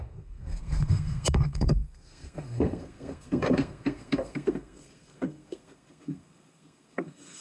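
Handling noise from a camera: rubbing and knocking with a low rumble as it is moved and set down, then scattered light knocks and clicks that thin out toward the end.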